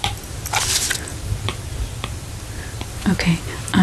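Close-miked handling of an iPad in its case: a few light, scattered clicks and taps. Soft mouth and breath sounds come between them, and a brief voiced murmur near the end.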